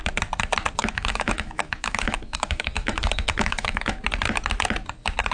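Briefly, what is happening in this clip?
Fast, continuous typing on a Tecware Veil80 75% mechanical keyboard with Gateron Yellow linear switches, lubed stock stabilizers with Micropore tape and two layers of Tempest tape inside the case. There are a few brief pauses between bursts of keystrokes.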